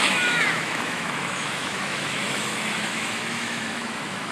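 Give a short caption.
Dense city road traffic.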